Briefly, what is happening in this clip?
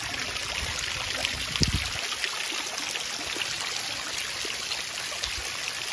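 Pool deck jets spraying arcs of water into a swimming pool.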